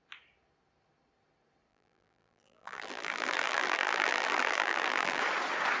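Two sharp clicks of snooker balls, the cue striking the cue ball and then a ball-on-ball contact half a second later. About two and a half seconds in, the audience breaks into applause that lasts about four seconds and tails off at the end.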